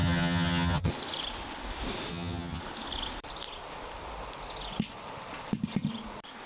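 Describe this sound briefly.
Outdoor ambience.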